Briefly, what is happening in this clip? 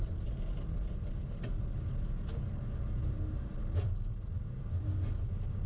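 Diesel engine and hydraulics of a Tigercat knuckleboom log loader, heard from its cab, running steadily while the boom swings and the grapple handles logs. A whine comes and goes as the hydraulics take load, with scattered knocks of logs and the grapple.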